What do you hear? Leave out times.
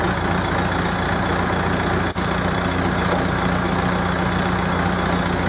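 1967 Massey Ferguson 165 tractor engine running steadily at idle.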